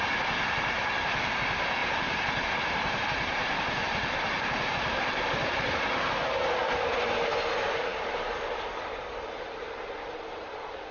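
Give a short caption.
InterCity 225 train hauled by a Class 91 electric locomotive passing at speed, with a loud rush and clatter of wheels on rail.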